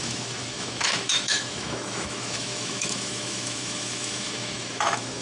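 Metal tongs clinking against a stainless-steel strainer basket and pot while blanching carrots are checked for doneness: a quick cluster of three clinks about half a second in, a single clink, then two more a couple of seconds later. A faint steady sizzle from mushrooms sautéing in a pan runs underneath.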